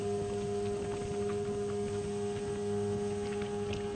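Suzuki 15 hp tiller outboard motor running at speed under power, pushing a small boat, its note holding a steady, constant pitch.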